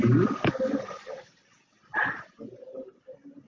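A man's voice making drawn-out, indistinct speech sounds, with a sharp click about half a second in and a shorter voiced sound about two seconds in.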